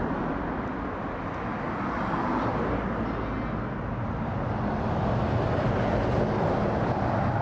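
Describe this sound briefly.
Road traffic passing.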